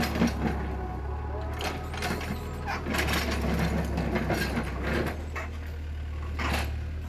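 Doosan mini excavator's diesel engine running steadily under load as the machine tracks and works its arm, with repeated clanks and rattles from the tracks and bucket.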